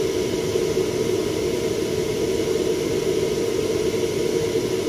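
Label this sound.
projector fan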